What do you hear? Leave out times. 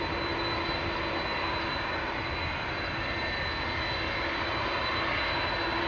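Boeing 767-300's jet engines running at taxi power: a steady rumble with a constant hum and a thin high whine.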